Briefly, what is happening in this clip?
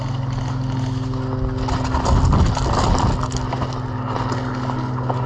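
Airsoft guns firing in rapid full-auto bursts, strings of sharp snapping shots that come and go throughout.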